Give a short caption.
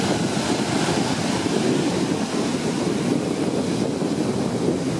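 Small lake waves breaking and washing onto a pebble beach, with wind rumbling on the microphone.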